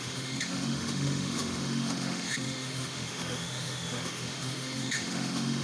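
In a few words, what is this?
insect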